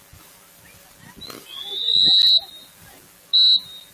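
A referee's whistle blown twice: one long, high blast that slides up into pitch, then a short blast near the end.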